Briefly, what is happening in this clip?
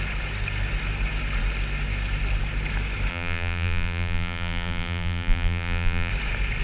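Boat's outboard motor running steadily with a low hum, over the wash of water along the hull.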